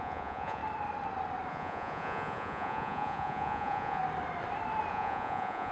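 Emergency vehicle siren sounding continuously. Its pitch jumps up and slides slowly down about once a second. It plays over a steady hiss of background noise with a few sharp clicks.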